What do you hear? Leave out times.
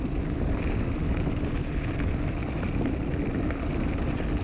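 Mountain bike rolling fast along a loose gravel track: a steady crunch and hum from the tyres on the gravel, wind buffeting the microphone, and scattered clicks and rattles from stones and the bike.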